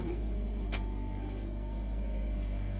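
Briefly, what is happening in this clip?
Mini excavator's engine running steadily while its OSA hydraulic breaker hammers at a buried boulder.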